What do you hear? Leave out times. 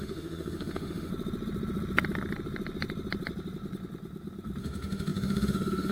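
A small fishing boat's engine running steadily, with a few light clicks and knocks over it. It grows louder a couple of times.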